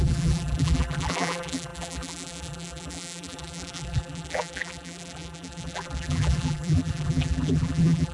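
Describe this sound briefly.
Water sloshing and splashing around a kayak while a hooked channel catfish is fought on the line, in irregular low bursts that come and go.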